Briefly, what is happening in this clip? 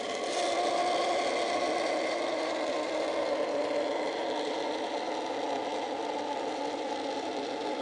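Espresso machine steam wand heating chocolate in a stainless steel pitcher.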